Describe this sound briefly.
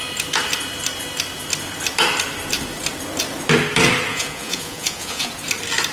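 Hermle mantel clock ticking steadily.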